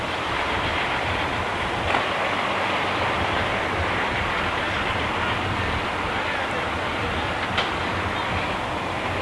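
Ex-military cargo truck driving past, its engine giving a steady low rumble.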